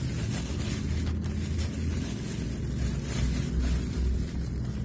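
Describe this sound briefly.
Plastic bag rustling as it is handled close to the microphone, a steady hissy crinkle over a low wind rumble.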